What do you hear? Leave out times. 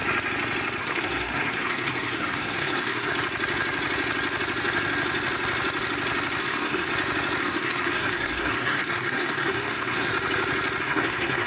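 Comet 5 HP single-cylinder diesel pumpset engine being hand-cranked.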